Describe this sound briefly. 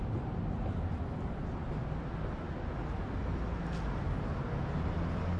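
Steady city street traffic: cars and buses driving past, with road noise and engine hum.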